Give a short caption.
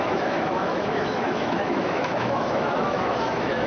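Crowd chatter in a busy café: many overlapping voices with no single clear speaker.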